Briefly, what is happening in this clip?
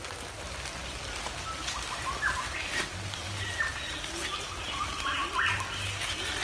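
Birds calling in woodland: scattered chirps.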